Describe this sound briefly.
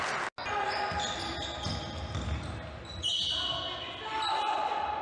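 Sound of a youth basketball game in a large echoing gym: a ball bouncing on the court, with players and spectators shouting.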